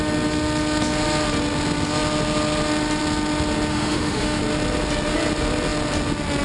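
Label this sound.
model airplane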